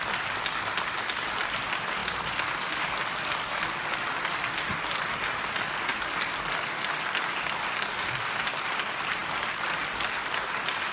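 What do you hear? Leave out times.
Audience applauding steadily: dense, even clapping that keeps up without a break.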